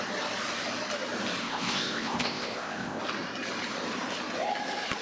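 Ice hockey rink during play: a steady wash of skates scraping and carving the ice mixed with spectator murmur, with a brief call near the end.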